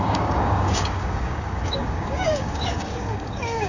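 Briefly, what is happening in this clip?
Dogs whining and whimpering in short cries that rise and fall in pitch, excited greeting sounds at seeing a familiar person again after a long absence. A few sharp clicks come in between the cries.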